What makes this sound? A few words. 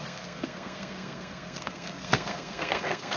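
truck engine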